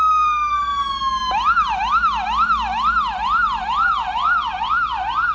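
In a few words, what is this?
siren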